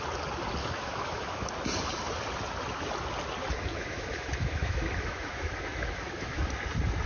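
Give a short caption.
A stream of water flowing steadily, with a few sharp clicks or knocks.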